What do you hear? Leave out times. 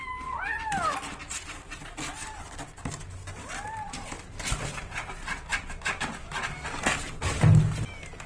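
Young kittens mewing.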